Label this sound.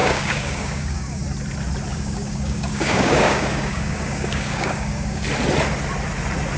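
sea waves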